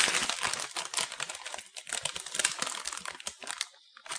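A potato chip bag crinkling as it is handled and pulled open at the top: dense crackling that thins out near the end.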